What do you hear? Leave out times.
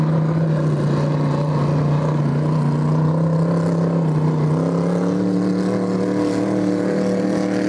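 Open-exhaust big-block engines of vintage racing hydroplanes running hard at speed.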